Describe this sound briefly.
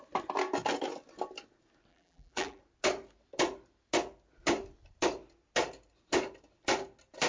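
A metal cash box being forced open.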